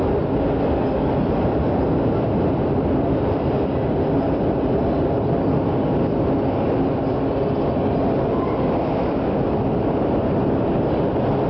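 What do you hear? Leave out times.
Loud, steady rumble of a freight train's autorack cars rolling past: steel wheels running on the rails.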